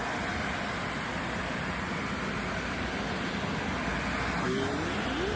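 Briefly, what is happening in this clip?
Steady road traffic noise: a continuous roar of cars passing on the surrounding roads.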